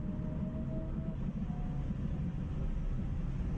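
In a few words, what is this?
car interior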